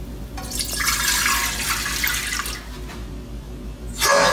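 Water poured from a glass measuring cup into a large empty stainless steel stockpot, splashing onto the metal for about two seconds. Near the end comes a louder sudden splash or knock, the loudest sound here, and the steel pot rings briefly after it.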